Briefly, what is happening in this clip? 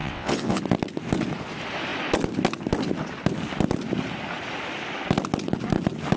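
A line of M4 5.56 mm rifles firing single shots at irregular intervals on a rifle range, several shooters at once.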